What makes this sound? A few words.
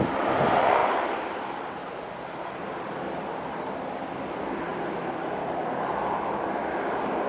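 jet airliner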